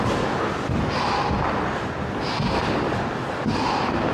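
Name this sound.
footfalls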